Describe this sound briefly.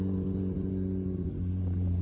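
Turbocharged 1.6-litre four-cylinder of a 1990 Mazda Miata, heard from inside the cabin, pulling up through the gears.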